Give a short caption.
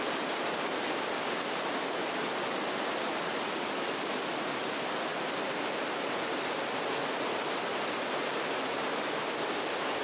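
The Breitach river rushing through the narrow rock gorge.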